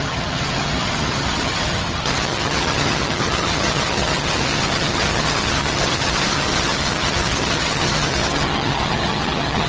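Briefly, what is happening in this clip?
The steady rush of Tortum Waterfall's falling water, heard close as a dense, even noise.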